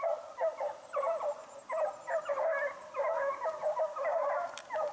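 A pack of fox hounds baying in chase, many overlapping yelping calls with no break, the sound of the dogs giving tongue as they run a fox.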